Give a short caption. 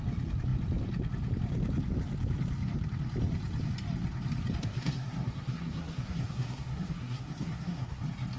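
Vehicle engine running steadily, a low even hum with a rumble underneath.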